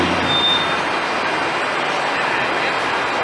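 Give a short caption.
Street traffic.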